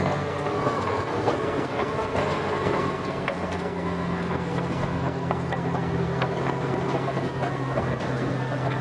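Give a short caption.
Caterpillar D8R crawler bulldozer working in snow: its diesel engine running steadily under load, the engine note stepping up and down a couple of times, with the clanking and squeaking of its steel tracks over it.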